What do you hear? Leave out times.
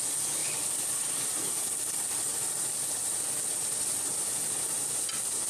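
Spice paste and small puti fish sizzling steadily in a metal pot. A wooden spatula stirring against the pot adds scattered light scrapes and ticks.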